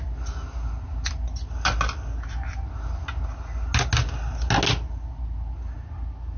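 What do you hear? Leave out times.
Washi tape being pulled and torn from a plastic tape dispenser and handled on paper: scattered small clicks and crinkles, with a few sharper snaps, two of them close together late on.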